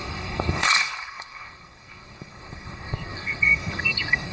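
A single pistol shot about a second in, sharp and loud with a brief echo. Faint chirping follows near the end.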